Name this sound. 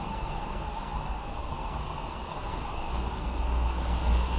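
rumble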